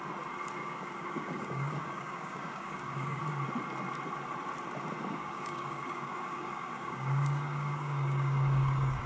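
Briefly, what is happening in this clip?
Underwater sound picked up by a camera on the seabed: a steady engine-like hum with a few held tones, likely a boat's motor carried through the water, with faint scattered clicks.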